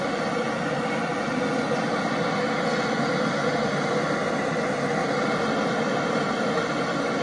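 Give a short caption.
Steady city street noise of passing road traffic, an unbroken drone that holds level throughout.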